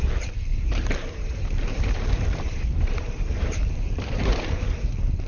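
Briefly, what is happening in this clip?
2017 Giant Trance 2 mountain bike ridden on a trail: tyre noise over dirt with repeated knocks and rattles over bumps, and a heavy low rumble of wind on the camera microphone.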